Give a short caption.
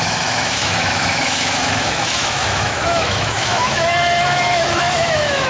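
Several demolition derby cars' engines running over a continuous loud din, with shouts and calls from a crowd rising and falling over it.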